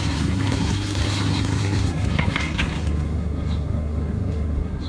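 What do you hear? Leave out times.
Steady low engine hum of an idling vehicle, with a few faint clicks and ticks over it.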